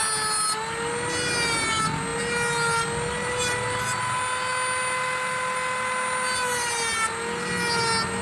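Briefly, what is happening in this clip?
Handheld rotary tool with a small carving burr whining at high speed as it carves a petung bamboo ring; its pitch sags each time the bit bites into the bamboo and recovers as it eases off.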